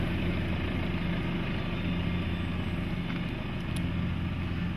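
Jeep Cherokee's 2.2-litre four-cylinder diesel engine running with a steady low hum as the SUV crawls slowly over a wooden beam.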